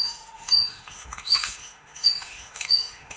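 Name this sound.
animal chirp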